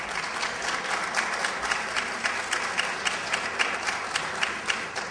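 Audience applauding, many hands clapping together at a steady level; it dies away at the end as speech resumes.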